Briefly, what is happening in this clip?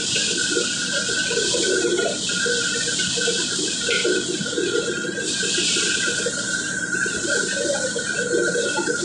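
Stir-frying in a wok over a high-powered burner: a steady rushing hiss from the flame and the sizzling food, with a steady high whine underneath.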